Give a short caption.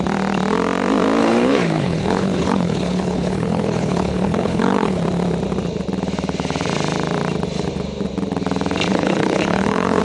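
Yamaha YZ250F motocross bike's 250 cc four-stroke single-cylinder engine under a rider, revving up and down over and over, its pitch rising on the throttle and falling off between sections of the dirt track.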